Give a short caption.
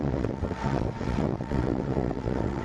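Wind buffeting the phone's microphone on the open deck of a moving ferry, over the ship's steady low rumble with a faint hum. The sound breaks off sharply and resumes at three points.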